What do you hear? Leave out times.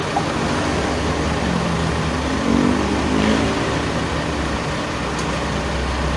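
Steady low rumble of road traffic.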